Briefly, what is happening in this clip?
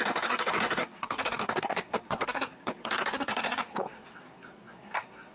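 Small hammer tapping rapidly on the pins of a knife handle, driving the epoxy-coated pins through the wooden scales. The taps come in three quick runs.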